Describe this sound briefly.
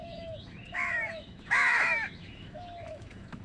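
House crows cawing: about a dozen harsh calls, some in quick pairs.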